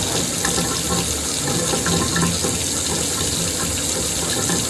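Tap water running steadily into a sink while a makeup brush is washed.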